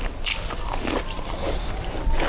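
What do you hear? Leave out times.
Close-miked mouth sounds of a person eating with her hands: chewing, biting and some crunching of food, with many small wet clicks throughout.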